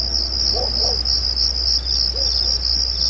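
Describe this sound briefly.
Crickets chirping in a steady, rapidly pulsing high trill, a continuous night-time insect chorus, with a low steady hum underneath.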